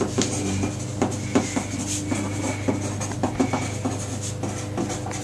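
A pen writing by hand, a run of short, irregular scratchy strokes, over a faint steady low hum.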